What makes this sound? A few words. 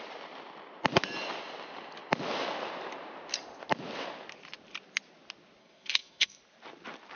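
pistol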